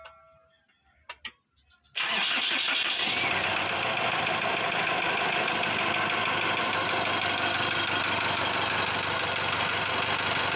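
A 2008 Mitsubishi Strada Triton's four-cylinder diesel engine starts about one and a half seconds in and runs on at idle with a rapid tak-tak-tak knock. The mechanic takes the knock for piston slap in cylinder 1, not a faulty injector.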